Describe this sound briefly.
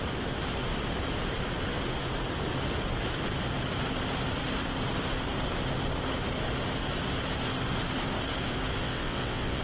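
Wind rushing over the microphone of an onboard camera on an electric radio-control Tiger Moth in flight, with the steady hum of its electric motor and propeller underneath.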